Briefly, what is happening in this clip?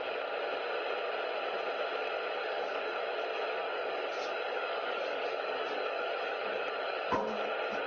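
Loud, steady static hiss like an untuned radio.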